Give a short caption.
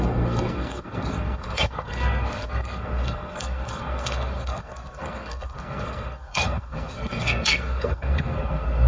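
A utensil scraping sauce across a flatbread and clicking against a steel plate: faint scraping with scattered sharp clicks, a few louder ones, over a low steady hum.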